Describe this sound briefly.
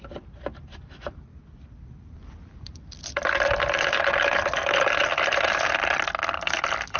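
Marble-run balls rolling and clattering down wooden ramps and a board studded with wooden blocks, a dense stream of clicks and rattles as they knock into each other and drop into a plastic bin.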